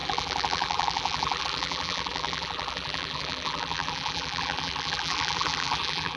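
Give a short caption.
Two-wheel power tiller's 12-horsepower single-cylinder diesel engine running steadily under load while its rotary tiller churns dry stubble soil.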